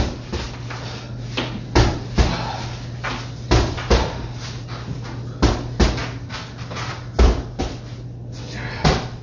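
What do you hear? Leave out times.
Gloved punches thudding into a hanging heavy bag in irregular flurries, with short pauses between combinations, over a steady low hum.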